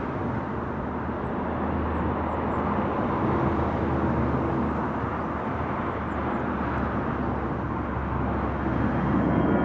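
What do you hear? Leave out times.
Airbus A319 jet engines at takeoff power.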